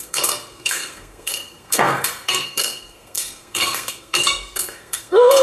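Dalgona sugar candy being snapped apart by hand, with pieces clicking onto small ceramic plates: a steady run of sharp clicks, two or three a second, some with a brief ring from the plates. Near the end a woman exclaims "wow" loudly.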